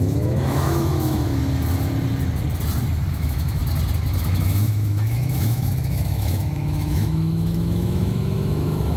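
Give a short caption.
Loud, low-pitched engines of Pro Street muscle cars running as the cars pull away one after another, with several revs that rise in pitch.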